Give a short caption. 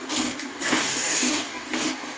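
Steady hiss.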